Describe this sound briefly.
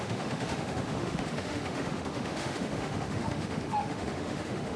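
Steady rushing water noise from a pedal boat moving across a lake.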